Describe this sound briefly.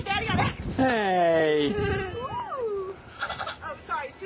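Voices of a toddler and adults playing: wordless vocal sounds.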